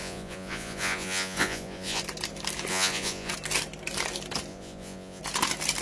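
Foil wrapper of a chocolate bar being crinkled and peeled back by hand: an irregular run of crackles, loudest just before the end.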